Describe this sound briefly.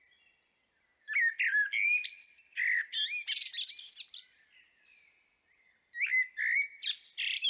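Eurasian blackbird singing: seven phrases, each starting with low fluty notes and ending in higher, thinner twittering.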